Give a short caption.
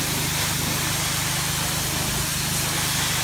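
Pressure washer running steadily and faintly: a low, rapidly pulsing hum with an even hiss over it as the wand sprays the deck boards.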